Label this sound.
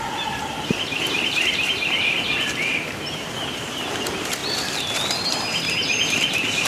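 wild turkey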